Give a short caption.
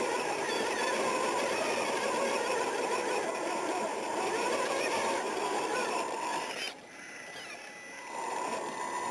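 Electric motors and gearboxes of radio-controlled rock crawlers whining steadily as they drive over gravel and rocks.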